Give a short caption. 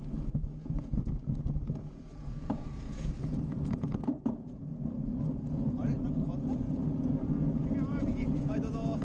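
Cyclocross bike ridden at speed, with rushing wind on the bike-mounted camera's microphone and the bike rattling over rough grass trail.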